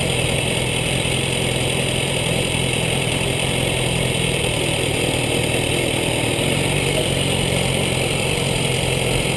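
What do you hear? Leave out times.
BMW S 1000 RR's inline-four engine idling steadily.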